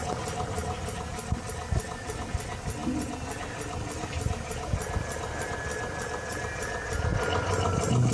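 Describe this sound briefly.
Homemade mini steam engine running fast and steadily, with a quick, even row of exhaust chuffs, as it turns a wooden propeller through a string belt.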